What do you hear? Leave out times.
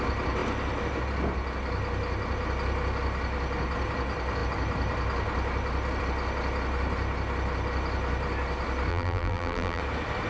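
Crab boat's engine running steadily at idle, a low drone with a steady hum above it.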